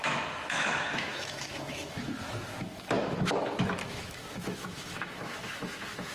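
A few sharp knocks and clicks on wooden cabinet boxes, with some rattling between them, as a squeeze bar clamp is handled and taken off the cabinet face frames.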